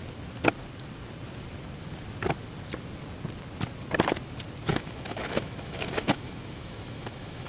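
Irregular clicks and taps from hands handling red kitchen scissors and food packaging at a table, with a cluster of quick clicks about halfway through.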